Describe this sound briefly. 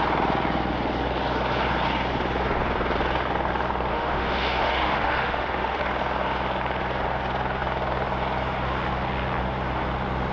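Eurocopter (Airbus) EC120B Colibri helicopter hovering and air-taxiing low over the ground, with its Fenestron ducted tail fan. The rotor and engine run steadily: a constant low rotor thrum under a broad rushing noise, holding the same level throughout.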